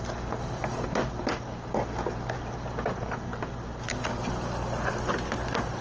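Steady low hum of running aquarium equipment, with about six sharp knocks and clicks scattered through it, the loudest about a second in and near the end.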